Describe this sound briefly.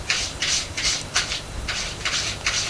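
Kitten sucking on a finger.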